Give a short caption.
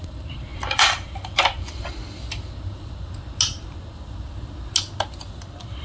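Hard plastic clicks and knocks from a mint Starbucks Singing Lantern being handled and turned over: scattered sharp clicks at irregular intervals.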